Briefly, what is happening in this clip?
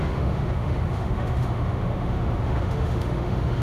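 Inside a moving Volvo B9TL double-decker bus: the rear-mounted six-cylinder diesel drones steadily under road and tyre noise.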